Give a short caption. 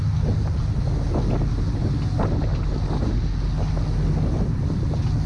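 Fishing boat's engines droning steadily under way, with wind buffeting the microphone. A few short knocks stand out over the drone.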